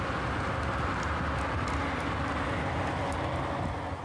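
Wind buffeting the microphone over a steady rushing noise, with a few faint crackles from logs burning in a wood-fired stove. The noise fades near the end.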